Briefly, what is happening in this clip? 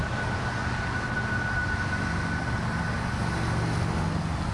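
Highway traffic: cars and trucks passing close by in a steady rush of tyre and engine noise.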